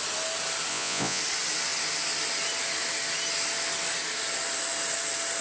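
Shark NV680 Lift-Away upright vacuum cleaner switched on: its suction motor spins up within half a second and runs steadily with a high whine and rushing air hiss, then is switched off near the end and winds down. Only the motor is running; the brush roll is not turning.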